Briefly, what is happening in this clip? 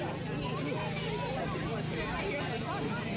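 Chainsaw cutting into a block of ice, its motor running with a steady drone under crowd chatter.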